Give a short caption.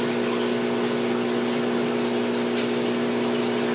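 Steady low hum of running aquarium equipment, with a faint even hiss beneath it.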